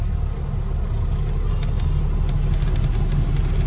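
Diesel truck engine running with a steady low rumble. A run of faint, rapid light clicks comes in about halfway through.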